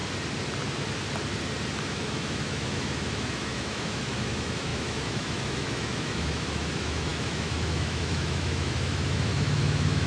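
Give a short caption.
Steady rushing hiss of the small waterfalls' falling water.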